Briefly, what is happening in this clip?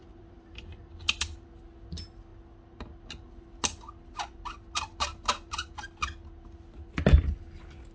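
Hand-handling noise from reassembling an old Hitachi router: scattered small clicks and taps of parts on the housing.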